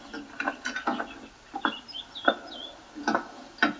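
Scattered light knocks and clicks as a soldier climbs into an open military vehicle and handles its steering wheel, with a few faint high bird chirps about two seconds in.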